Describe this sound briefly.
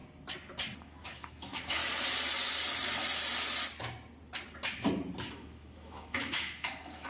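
Automatic diamond saw blade laser welding machine working through its cycle.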